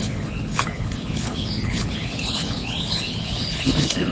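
Small birds chirping, over light crackling clicks as dry garlic skins are peeled off the cloves by hand. A brief low rustle comes near the end.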